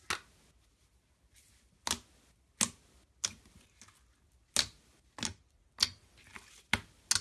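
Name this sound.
slime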